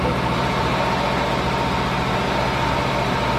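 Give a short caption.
Kawasaki Ninja 300's parallel-twin engine idling steadily.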